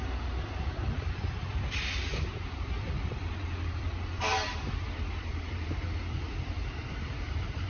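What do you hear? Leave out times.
Vintage trucks' diesel engines running loud as they drive past in parade.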